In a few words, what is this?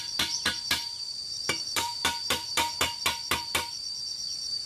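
tool strikes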